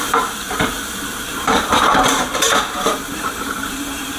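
A kitchen utensil knocking and scraping against a frying pan and plate, with a quick cluster of clatter about two seconds in, then quieter.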